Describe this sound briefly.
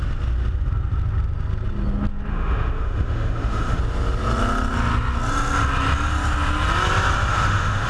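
Car engines accelerating hard at highway speed.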